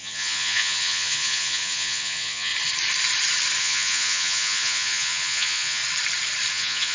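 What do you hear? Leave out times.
Ground meat frying in hot oil in a nonstick pan.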